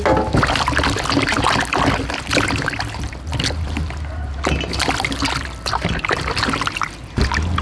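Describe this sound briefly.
Water sloshing and splashing in a metal bowl as hands rub and rinse chillies, lemongrass and limes, in irregular swishes and drips.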